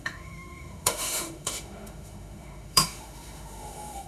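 A metal spoon clinking and scraping against a metal pressure-cooker pot and a china serving plate while serving a stew: a light clink that rings briefly near the start, a short scrape about a second in, and a sharp clink at about three seconds that rings on, slowly falling in pitch.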